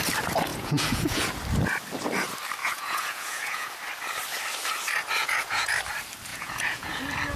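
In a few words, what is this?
dog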